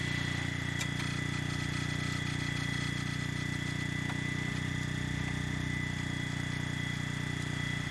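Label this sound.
lawn tractor engine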